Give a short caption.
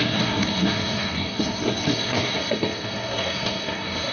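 Passenger train coaches rolling away down the line, wheels clicking over the rails with a low rumble that fades steadily as the train recedes.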